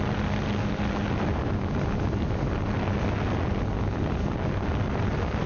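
Steady wind rushing over the microphone, with a faint low hum beneath it.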